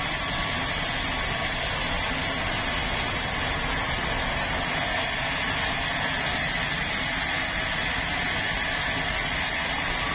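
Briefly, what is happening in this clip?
Band sawmill running steadily, its vertical blade ripping lengthwise through a large red meranti log: a continuous high whine of blade in wood over the machine's running noise.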